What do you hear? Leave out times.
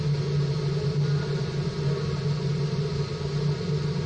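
Steady low machine hum with an even rush of water over it, the constant running of a fish-farm tank's water system heard underwater.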